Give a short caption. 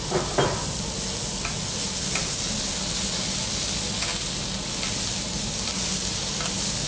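Food sizzling steadily on a hot teppanyaki iron griddle.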